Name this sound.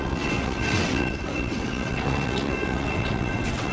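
train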